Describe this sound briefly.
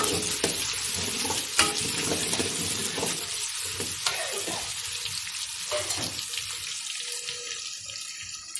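Shallots, garlic and green chillies frying in hot oil in a pan.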